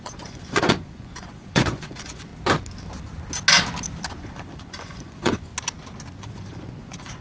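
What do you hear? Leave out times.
Steel bolts clinking and tapping: about seven short, sharp, irregularly spaced metal clicks as loosened side-cover bolts are taken out by hand and set down on the table.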